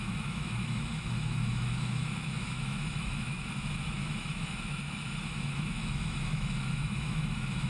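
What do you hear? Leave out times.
Lancia Delta Integrale's turbocharged four-cylinder engine running hard, its note rising and falling with speed, with wind rushing over a roof-mounted microphone.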